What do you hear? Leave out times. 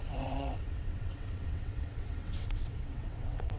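Sleeping puppy snoring.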